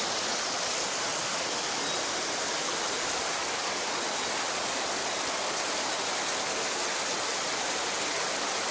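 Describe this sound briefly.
Loud, steady rushing of a mountain stream's water tumbling over rocks.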